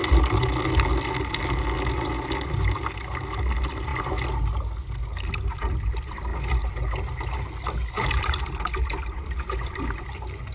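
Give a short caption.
Water rushing and splashing along the hull and side deck of a hard-heeled Laser 2000 sailing dinghy under way, with wind buffeting the microphone as a constant low rumble.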